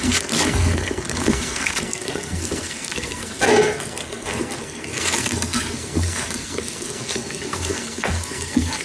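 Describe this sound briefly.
Water sloshing and trickling in a plastic-lined foot-soak tub as herbal powder is tipped in and stirred by hand, with the plastic liner crinkling. Several sharp knocks or splashes break through.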